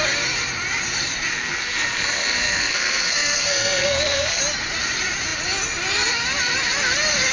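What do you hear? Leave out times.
Several 1/8-scale nitro buggies' small two-stroke glow engines running at racing speed together, a buzzing whine whose pitch keeps rising and falling as the cars accelerate and brake.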